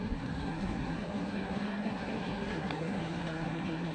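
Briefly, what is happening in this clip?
Diesel engines of a JCB backhoe loader working its digging arm and bucket, with farm tractors running alongside.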